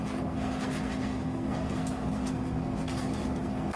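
A steady low hum with a few faint clicks and rustles of laundry being loaded and detergent handled at an open top-loading washing machine.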